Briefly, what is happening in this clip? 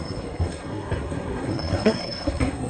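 Indian Railways passenger coaches rolling past along the platform.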